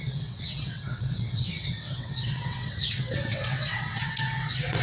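A dog lapping water from a plastic bowl: a run of quick, wet laps about three a second, with a few sharper clicks in the second half.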